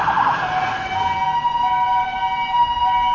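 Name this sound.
fire truck siren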